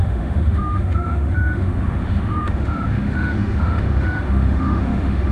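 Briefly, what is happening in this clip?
Nokia E71 keypad tones.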